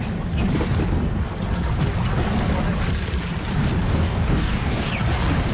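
Wind buffeting the microphone on a boat at sea, a steady low rumble over the wash of open water.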